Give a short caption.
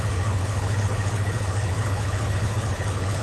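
1988 Jeep Grand Wagoneer's 360 V8 idling, a steady low rumble with no change in speed.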